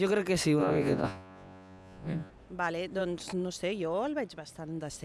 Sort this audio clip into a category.
Sound effects > Human sounds and actions